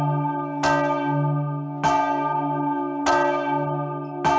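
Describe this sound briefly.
The large church bell Maria, swung by hand with a rope, rung from right beneath it in the belfry.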